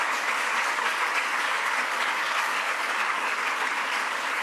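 Lecture-hall audience applauding steadily, sustained clapping welcoming a speaker to the podium.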